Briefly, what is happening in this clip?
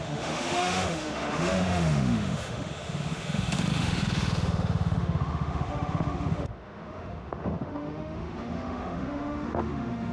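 Motorcycle engine revving, its pitch rising and falling, with a few sharp clicks.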